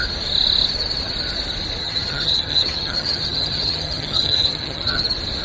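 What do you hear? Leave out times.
Crickets trilling steadily at a high pitch.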